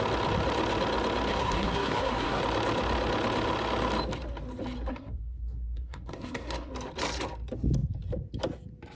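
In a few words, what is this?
sewing machine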